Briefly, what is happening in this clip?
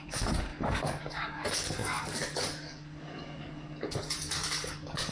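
Pug puppy making short, irregular noisy vocal sounds in bursts while tugging at a fabric rope toy.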